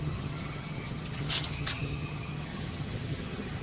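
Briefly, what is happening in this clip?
Steady, high-pitched insect chorus of a summer woodland, with a low rumble beneath.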